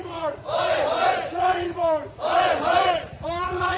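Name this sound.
crowd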